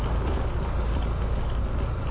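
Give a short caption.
Motorcycle riding at steady speed: the engine runs continuously under heavy low wind rumble on the camera's microphone.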